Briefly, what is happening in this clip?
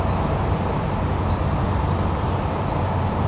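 Outdoor trackside ambience.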